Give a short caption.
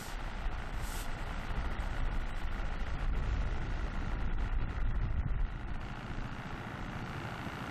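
Wind buffeting the microphone.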